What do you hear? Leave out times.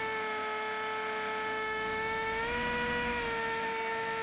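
Multistar Elite 2306-2150KV brushless motor and propeller on a Tek Sumo flying wing, picked up by the onboard camera.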